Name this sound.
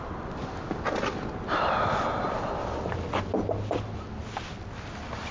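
knocks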